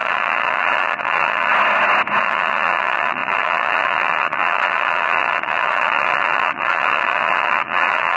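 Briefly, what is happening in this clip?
HF shortwave receiver tuned to 8122 kHz, giving a steady, thin hiss of static on an open channel with nobody transmitting.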